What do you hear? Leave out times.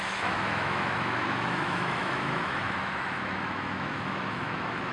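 Road traffic on a city bridge: cars and a van driving past.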